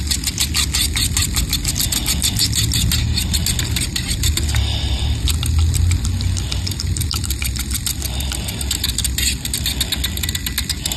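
Handheld battery milk frother whisking creamer in a cup: a low hum that swells and eases, with fast rattling ticks. The owner suspects the frother is defective because it keeps stopping.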